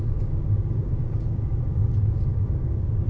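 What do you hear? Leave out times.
Truck engine running steadily at low road speed, heard as a deep, continuous drone from inside the cab.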